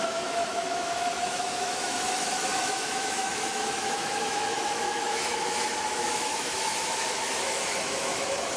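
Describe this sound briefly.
JR East E2 series Shinkansen train pulling out of the platform: a steady electric whine.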